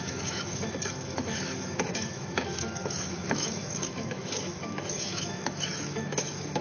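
Wooden spatula stirring whole black peppercorns, cloves and cinnamon bark in a dry frying pan: repeated scraping strokes across the pan with the spices clicking and rattling against it as they are dry-roasted without oil.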